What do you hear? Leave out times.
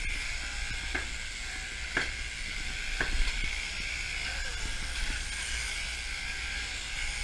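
Electric sheep-shearing handpiece running steadily, its comb and cutter shearing through a sheep's fleece, with a few sharp clicks along the way.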